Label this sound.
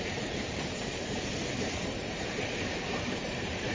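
freight train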